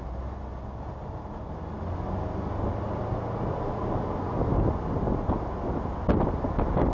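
Mercedes SLK driven on a race track: engine and road noise, growing louder from about one and a half seconds in. Near the end comes a quick cluster of sharp thumps.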